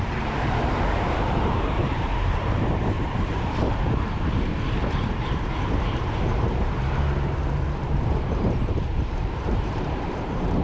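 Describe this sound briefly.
Wind rumbling on the microphone of a moving bicycle rider, with car traffic passing in the lane alongside.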